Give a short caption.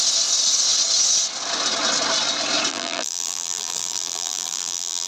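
Large circular saw bench ripping mahogany planks, the blade running continuously. Its sound changes to a lower-pitched ringing tone in several stretches, typical of the blade biting into the wood.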